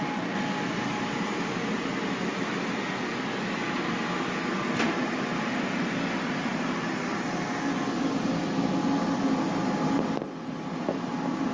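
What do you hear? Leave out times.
Steady hum and rush of a CO2 laser cutter's fans and air assist running while it works on a golf ball.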